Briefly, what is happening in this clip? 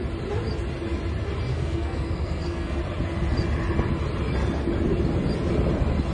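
Freight train of covered hopper cars rolling past: a steady rumble of wheels on rail with clickety-clack and a faint steady tone underneath.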